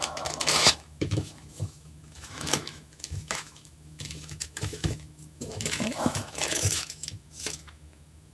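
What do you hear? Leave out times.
Clear plastic bags crinkling and rustling as hands open them and pull tools out.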